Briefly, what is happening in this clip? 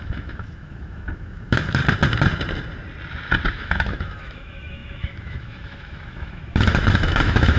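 Aerial fireworks shells bursting.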